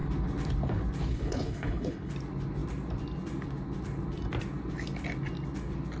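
Hand-held crank can opener cutting around the lid of a tin can: irregular sharp metallic clicks and scrapes as the serrated wheel is cranked along the rim.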